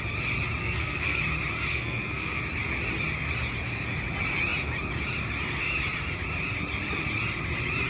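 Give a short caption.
Dawn chorus of many birds chirping continuously over a low, steady rumble of distant traffic.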